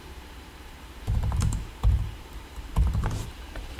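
A few scattered keystrokes on a computer keyboard, starting about a second in after a quiet stretch.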